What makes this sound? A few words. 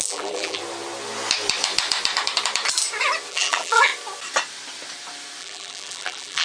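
hammer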